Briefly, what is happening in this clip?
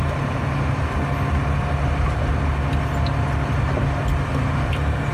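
Trailer truck's diesel engine running at a steady, even speed while driving on a rough dirt road, with a few short knocks and rattles along the way.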